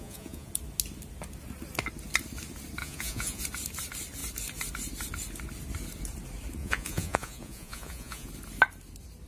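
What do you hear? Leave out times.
Wooden rolling pin and hands working on a marble rolling board while rice-flour puris are rolled out: irregular sharp clicks and taps.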